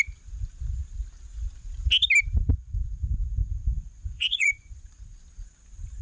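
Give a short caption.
Sooty-headed bulbul (kutilang) calling.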